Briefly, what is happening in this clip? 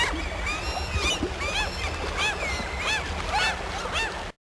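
A flock of waterbirds calling, many short rising-and-falling cries in quick succession over a low steady rumble.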